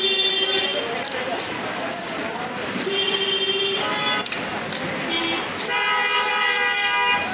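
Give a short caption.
Busy outdoor market din, with frequent short, steady-pitched vehicle horn toots scattered throughout over a constant background of voices and traffic.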